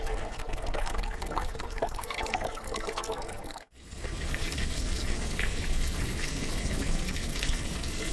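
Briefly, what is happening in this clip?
Running water, loud and continuous.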